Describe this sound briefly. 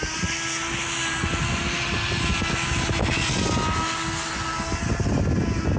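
A motor running steadily with a droning hum, over a rough rumble with scattered knocks.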